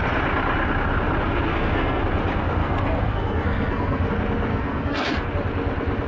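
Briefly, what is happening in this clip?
Motorcycle engine idling steadily while the bike is manoeuvred through a narrow gateway.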